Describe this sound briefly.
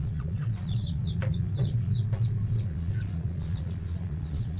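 Chickens clucking.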